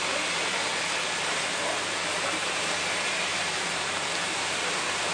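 Steady, even rushing noise with a faint low hum underneath, typical of an offshore oil platform's running machinery.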